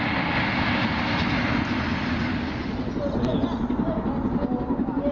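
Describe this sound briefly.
LMS Princess Coronation class Pacific 6233 Duchess of Sutherland, a four-cylinder steam locomotive, working hard with a heavy train.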